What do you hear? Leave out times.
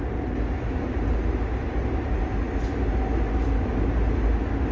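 Seoul Subway Line 9 train picking up speed, heard from inside the rear, unpowered car.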